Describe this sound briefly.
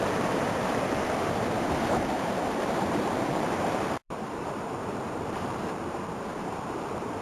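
Creek whitewater rushing through a rapid in a steady, dense rush.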